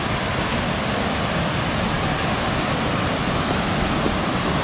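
Mountain stream cascading over boulders down a steep, rocky slope: a loud, steady rush of water.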